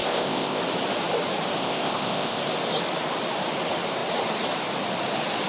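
Steady hiss of ocean surf washing in below.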